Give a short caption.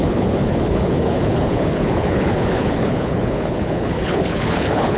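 Ocean surf breaking and washing up a sandy beach among rocks: a continuous wash that swells and eases as the waves come in.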